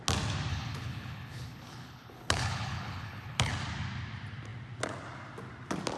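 A basketball bouncing and striking hard surfaces in a large gym: four sharp hits, one to two seconds apart, each ringing on in the hall's long echo.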